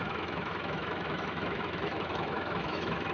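Massey Ferguson 375 tractor's diesel engine idling steadily.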